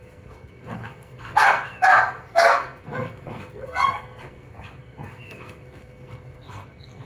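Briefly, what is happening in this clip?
Large dog giving playful barks in quick clusters of two to four, again and again, while it plays tug.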